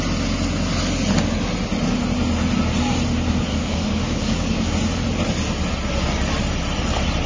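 JCB 3DX backhoe loader's diesel engine running steadily as the machine drives slowly on a dirt road.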